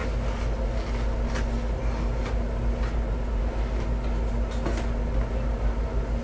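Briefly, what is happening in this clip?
Cardboard pack envelope being opened by hand and its contents slid out: faint scattered scrapes and clicks of card and paper over a steady low electrical hum.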